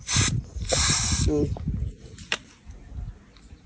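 Aerosol sunscreen spray hissing in two bursts against bare skin: a short puff, then a longer spray of almost a second.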